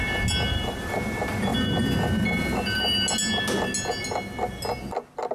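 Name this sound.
clock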